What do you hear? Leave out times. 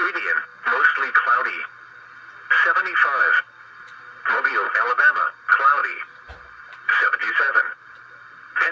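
NOAA Weather Radio broadcast voice speaking through a small radio speaker, narrow and tinny, with a faint steady hum between the words.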